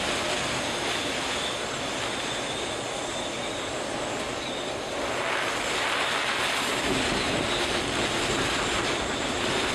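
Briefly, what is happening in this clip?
Storm wind and driving rain, a steady rushing noise that surges louder in gusts.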